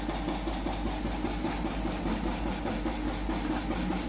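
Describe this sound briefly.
Hitachi Zaxis 210F excavator's diesel engine running as it works.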